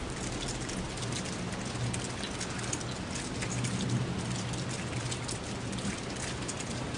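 Heavy rain falling: a dense, steady patter of many small drop impacts, with a low steady rumble underneath.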